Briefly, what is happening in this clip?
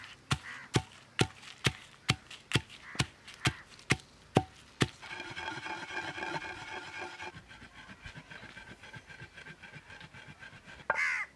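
Long wooden pestle pounding dry red chillies and coriander seeds in a stone mortar.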